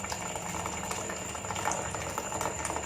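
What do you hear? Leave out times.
Red lemon-pickle syrup pouring from a pressure-cooker pot into a pan, with a steady fizzing, bubbling crackle as the thick syrup froths.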